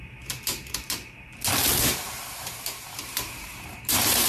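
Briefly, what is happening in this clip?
Olivetti Tetractys electromechanical printing calculator, running without its body, working through calculations. Clusters of light key clicks alternate with short bursts of clattering as the motor-driven mechanism cycles and prints, about eight bursts in all.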